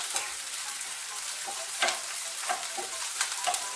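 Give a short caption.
Chopped onion sizzling in hot mustard oil in a kadai, with a steady frying hiss, while a spatula stirs it, scraping and tapping the pan in many irregular light clicks.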